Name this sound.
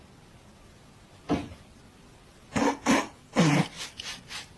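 human voice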